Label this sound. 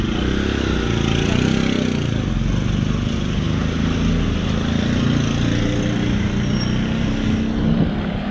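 motorcycle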